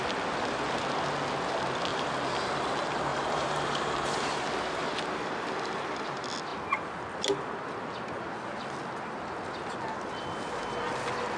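Steady hum of city traffic across a wide intersection, with two sharp clicks about half a second apart midway through.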